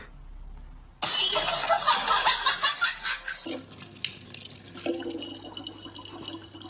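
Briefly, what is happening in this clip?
A cat makes short breathy sounds.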